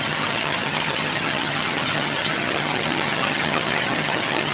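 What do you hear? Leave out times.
Steady rush of stream water pouring over rock slabs and boulders at a small waterfall.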